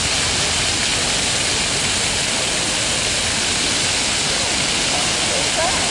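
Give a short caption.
Dozens of ground-level fountain jets splashing onto stone paving: a steady hiss of falling water.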